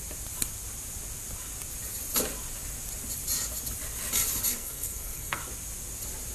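A few faint taps and light handling noise as backlight-tester probes are touched to the contacts of LED backlight strips, over a quiet steady background.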